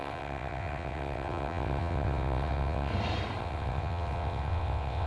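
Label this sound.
truck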